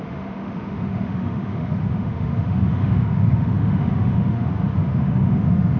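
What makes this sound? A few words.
wind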